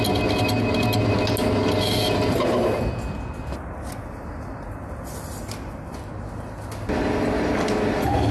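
A TM-26120G centre lathe turning a MIG-welded steel shaft down to size: a steady machine hum with a deep low drone. Three or three and a half seconds in, the sound drops to a much quieter hum. It comes back a little before the end, with the deep drone returning last.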